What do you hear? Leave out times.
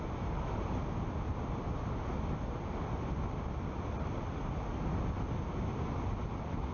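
Steady wind rush and tyre noise from a vehicle driving on asphalt at about 65–70 km/h, the wind buffeting the microphone.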